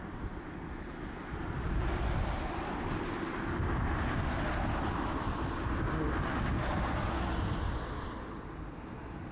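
Road traffic passing on the adjacent road: a rushing tyre-and-engine noise that swells about one and a half seconds in, stays up for several seconds, then fades near the end.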